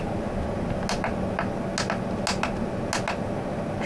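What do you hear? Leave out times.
Front-panel push buttons of a Wemon T31 soldering station clicking as they are pressed and released: about a dozen short, sharp clicks, mostly in quick pairs, while someone steps through the menu.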